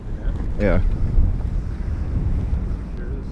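Wind buffeting a phone's microphone over choppy river water: a loud, uneven low rumble that swells about half a second in.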